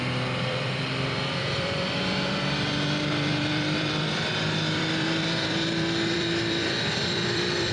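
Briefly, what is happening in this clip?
Audi RS4 B9's 2.9-litre twin-turbo V6, on its Stage 1 tune, pulling at full throttle on a chassis dyno. The engine revs rise steadily through one long run, growing louder, with a high whine climbing alongside.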